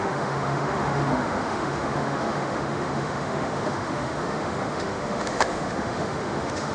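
Steady low rumble of road traffic, with a faint engine hum for the first few seconds and a single sharp click a little past halfway.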